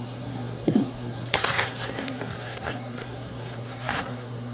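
Small handling noises on a tabletop: a dull thump about a second in, a sharper knock followed by brief rustling, and another knock near the end, as a plastic glue bottle is used and set down. A steady low electrical hum runs underneath.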